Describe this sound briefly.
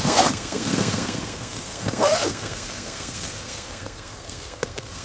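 Grüezibag sleeping bag's zipper being pulled in a few short strokes, with the bag's fabric rustling as the body inside it shifts.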